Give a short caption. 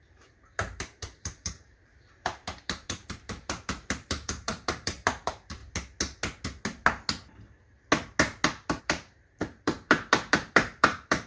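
Meat mallet pounding raw chicken breast on a plastic cutting board.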